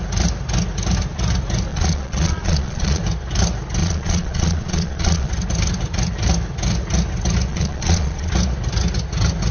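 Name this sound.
helicopter engine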